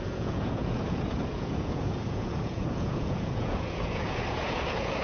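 Dense road traffic heard from a bicycle weaving between vehicles: the steady rumble of car, truck and bus engines mixed with road and wind noise. The noise swells over the last couple of seconds as the bike passes right alongside a bus.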